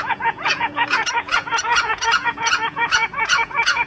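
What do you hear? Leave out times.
Green junglefowl lure recording.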